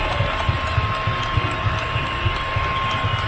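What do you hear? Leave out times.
Model train wagons rolling past on the track, their wheels making a rapid, even clatter over the rail joints, with a steady thin hum under it.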